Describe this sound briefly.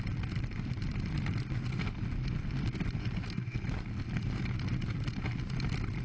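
Mountain bike rolling fast down a rough stony track: a steady low rumble from the tyres on loose stone, with scattered clicks and rattles as the bike jolts over the rocks.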